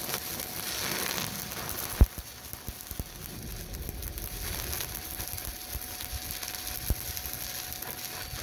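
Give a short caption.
Stick-welding arc burning a 7018 electrode.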